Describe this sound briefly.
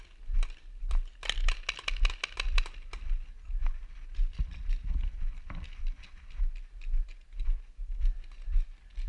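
Paintball markers firing: a handful of sharp pops.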